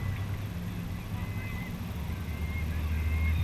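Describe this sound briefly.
Gulls calling in short, repeated squawks over a low, steady rumble.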